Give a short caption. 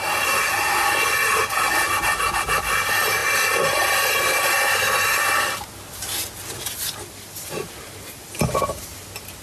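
Cast-iron lathe saddle slid back and forth by hand on a blued surface plate, a steady metal-on-plate rubbing with a ringing tone in it. This is spotting the part to check how flat it sits before scraping.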